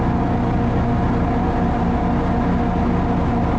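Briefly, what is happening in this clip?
MARC commuter train standing at the platform with its diesel engine idling, a steady hum with several held tones that doesn't change.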